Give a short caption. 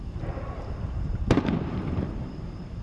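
Aerial fireworks going off.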